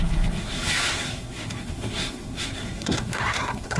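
Handling rustle and low rumble inside a car cabin, then a sharp click about three seconds in followed by a short tone, as the push-button ignition is pressed to try to start a car that broke down the day before.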